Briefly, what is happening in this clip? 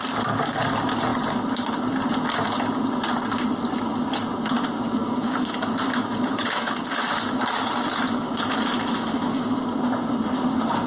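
Kitchen handling sounds: irregular knocks, taps and clatter as food and packages are moved about on a stainless steel counter and sink.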